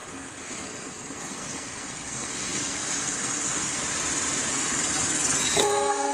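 Tank wagons of a freight train rolling past, their wheels on the rails making a dense rumble and hiss that grows steadily louder. Near the end a sharp click is followed by a loud pitched tone, with several overtones, for under a second.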